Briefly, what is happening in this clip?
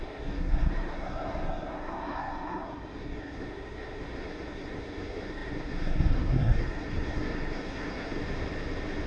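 Honda Civic 1.8 VTi's B18C4 four-cylinder engine running at track speed, heard under a steady rush of wind and road noise on an outside-mounted microphone.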